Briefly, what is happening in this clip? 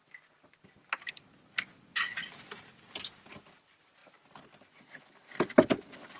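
Gloved hands handling and twisting a plastic sewer-hose bayonet fitting on an RV waste drain outlet: scattered clicks, rubs and knocks.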